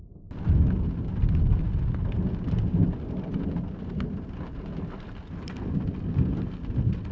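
Thunder from a lightning strike that starts abruptly about half a second in. It rolls loud and deep for several seconds with sharp crackles, then fades, over steady rain.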